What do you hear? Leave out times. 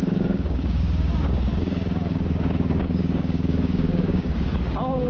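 Kawasaki Ninja 400 parallel-twin engine running while the bike rides through traffic, its pitch stepping up and down repeatedly as the rider accelerates and shifts gears.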